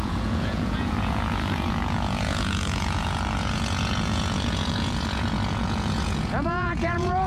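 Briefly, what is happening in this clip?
Off-road ATV engines running loud and steady in the mud, their pitch wavering.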